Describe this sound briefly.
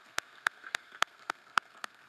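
Light, thin audience applause.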